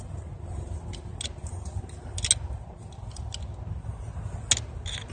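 Scattered small metallic clicks and ticks as a helicoil insert is threaded by hand into a stripped cam tower bolt hole with its installation tool, over a faint low hum. The sharpest click comes about four and a half seconds in.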